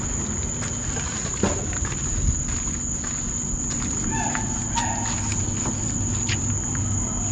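Night insects calling in a steady, unbroken high-pitched drone, with a few faint knocks and rustles.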